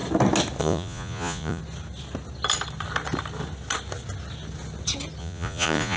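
Metal clinks and clicks of an angle grinder's clamp nut and burst cutting disc being worked loose by hand from the spindle, with the grinder not running. A handful of separate clicks spread over the few seconds, the loudest near the end.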